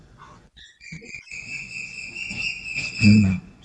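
A faint, high-pitched whistling tone that glides up briefly at its start, then holds one steady pitch for nearly three seconds.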